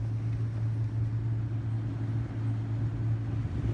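Boat motor running at a steady speed, a low, even drone with no change in pitch.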